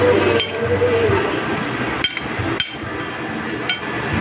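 A metal spoon clinking against a ceramic plate about four times while tossing sliced cucumber salad, over a steady background hum.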